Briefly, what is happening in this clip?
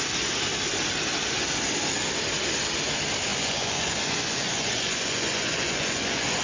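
Gas welding torch flame hissing steadily while copper return bends are joined onto a dehumidifier condenser coil.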